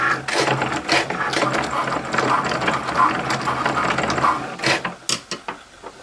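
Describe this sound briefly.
Cricut cutting machine cutting metallic vinyl.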